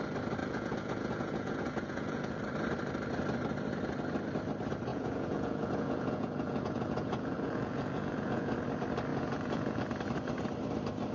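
1970 Viking snowmobile's two-stroke engine running steadily as the sled rides across the snow and comes up close.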